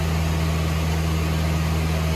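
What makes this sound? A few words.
aircraft engine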